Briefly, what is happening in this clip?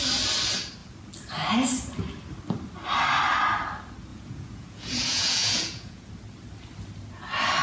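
A woman's deep, audible exercise breathing.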